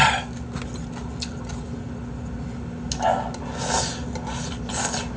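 A person slurping from a bowl of soup in several short noisy sips, about two and a half seconds in and after. A loud short sound from the mouth comes right at the start as the bowl is lowered.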